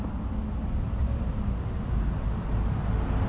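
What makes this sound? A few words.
traffic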